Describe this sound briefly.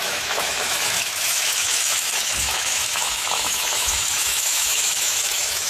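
Stuffed rice-flour puri deep-frying in hot oil in an iron kadai, sizzling steadily, with a few light knocks from a slotted metal spoon.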